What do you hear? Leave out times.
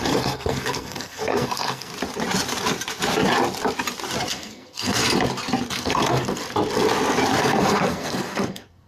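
Cardboard box flaps and plastic packaging being handled and rustled: irregular crackling, scraping and tapping, with brief pauses.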